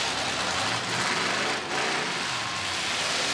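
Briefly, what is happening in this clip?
Demolition derby cars' engines running and revving as they ram each other, with occasional sharp crunches of impact over a dense, loud din.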